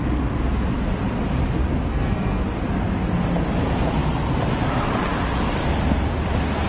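Rainy city street ambience: steady rain hiss on wet pavement mixed with the low rumble and tyre hiss of traffic on a wet road. The hiss grows thicker about four and a half seconds in.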